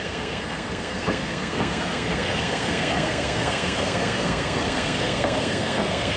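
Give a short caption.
Steam locomotive and its coaches running slowly past, with a steady hiss of steam and occasional clicks of wheels over rail joints.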